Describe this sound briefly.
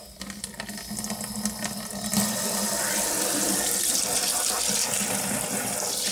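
Kitchen tap running at high flow into a stainless steel sink, the stream splashing on a plastic tray as it is rinsed.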